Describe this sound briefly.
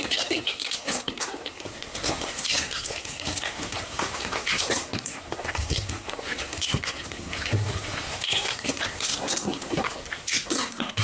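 Close, wet eating sounds: chewing and lip-smacking on soft swallow dough dipped in slimy, oily soup, mixed with squelches as the fingers work the dough and soup. A dense run of quick smacks and clicks.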